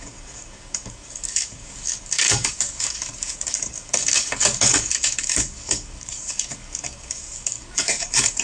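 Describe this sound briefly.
Irregular clicking, scraping and crackling of a pry tool worked under the edge of a cracked smartphone screen as the shattered display glass and its adhesive give way, with a few sharper snaps along the way.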